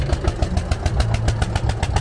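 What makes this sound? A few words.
tractor engine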